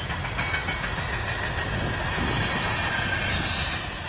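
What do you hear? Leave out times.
A long Union Pacific train of coal hopper cars rolling past, its wheels making a steady rumble on the rails.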